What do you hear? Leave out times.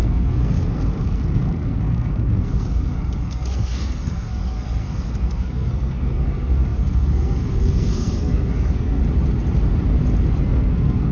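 Car engine and road noise heard from inside the cabin while driving.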